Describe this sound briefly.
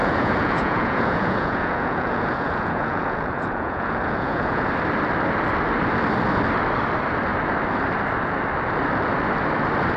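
Onboard sound of a Dynam Hawk Sky electric RC plane in flight: its brushless motor and 6x4 propeller running, mixed with wind rushing over the camera's microphone.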